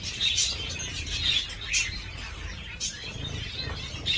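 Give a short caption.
A flock of small aviary finches, zebra finches among them, chirping constantly in dense, overlapping short calls, with brief wing flutters as birds bathe in a tray of water.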